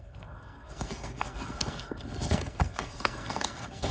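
Paper banknotes rustling faintly as a stack of bills is handled and thumbed through, after a nearly silent first second, with scattered small flicks and clicks.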